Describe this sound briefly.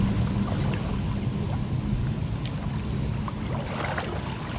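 Steady rush of fast river current flowing past, with a low rumble underneath and a few faint clicks.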